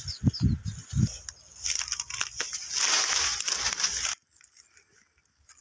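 Rustling and crackling of dry leaves and twigs handled close to the microphone, with low thumps of handling noise at first; the rustle cuts off abruptly about four seconds in.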